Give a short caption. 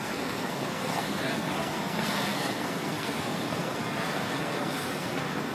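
Steady outdoor traffic noise as a continuous hiss, picked up by a phone's microphone, with faint indistinct voices.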